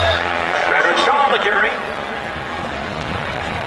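Steady stadium crowd noise on a televised football broadcast, with a few short, indistinct voices in the first two seconds.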